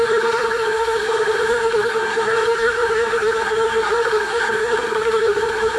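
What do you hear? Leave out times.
Micro quadcopter's motors and stubby ABS plastic propellers whining steadily in flight, one loud tone with a higher overtone, the pitch wavering slightly.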